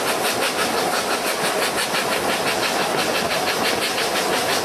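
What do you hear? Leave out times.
Narrow-gauge Isle of Man Railway steam train running, heard from an open carriage window: a steady, rapid clatter of wheels and rushing air.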